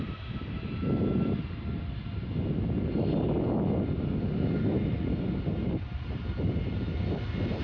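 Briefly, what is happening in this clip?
Boeing 787's twin turbofan engines spooling up for takeoff.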